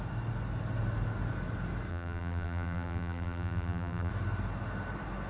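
Steady low hum with a faint even background noise, a pause in the talk of a home recording setup. No single event stands out.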